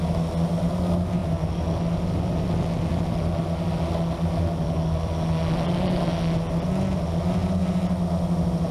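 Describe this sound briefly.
Blade 350 QX quadcopter's four brushless motors and propellers buzzing steadily in flight, the pitch shifting slightly up and down as the throttle changes.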